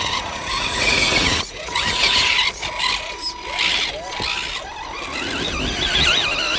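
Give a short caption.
Radio-controlled scale rock crawlers' electric motors and gearboxes whining as they climb, the pitch wavering up and down with the throttle, with short breaks and a thin steady high tone alongside.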